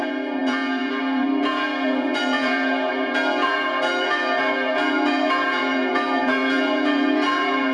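Church bells ringing, several bells struck in turn about once a second, each stroke overlapping the ringing of the ones before.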